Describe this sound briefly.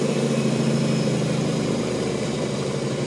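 Peterbilt 379 truck's diesel engine running under way on the road.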